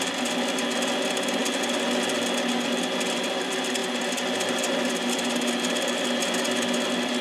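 Harbor Freight 7x10 mini lathe running steadily, its motor and gear train giving a constant whine with several steady tones, as it turns a chainsaw piston. It is taking a light cut off the piston crown.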